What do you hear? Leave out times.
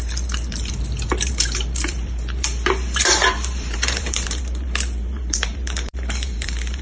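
Plastic zip-top bag crinkling and rustling.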